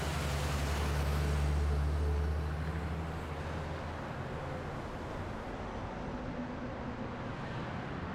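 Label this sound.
traffic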